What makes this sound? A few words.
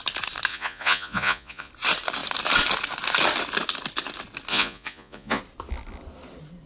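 foil card pack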